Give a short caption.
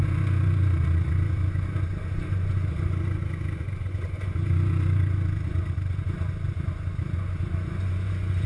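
Small single-cylinder ATV engine running under way on a dirt road, its pitch rising and falling with the throttle, over the clatter of the machine on the rough surface.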